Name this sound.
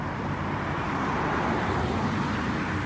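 traffic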